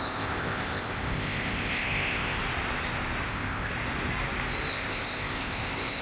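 Steady noise of road traffic, an even continuous rumble without clear breaks or single passing vehicles standing out.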